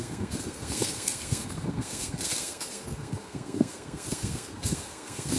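A clear plastic packet crinkling in irregular spells as it is handled and turned over, over a low, uneven rumble.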